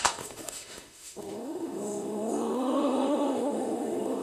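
Kitten growling over food: one long, wavering growl of about three seconds, starting a little over a second in. Just before it, a few sharp knocks as the kitten strikes the phone.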